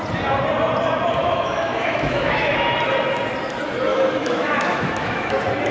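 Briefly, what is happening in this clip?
Basketball bouncing on a gym floor during play.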